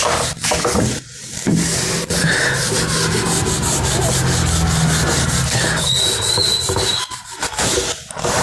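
Handwriting: a steady run of scratching, rubbing strokes as someone writes out notes.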